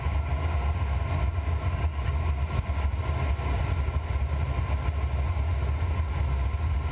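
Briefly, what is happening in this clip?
Airflow noise inside the cockpit of an H-36 Dimona motorglider gliding with its engine off and propeller feathered.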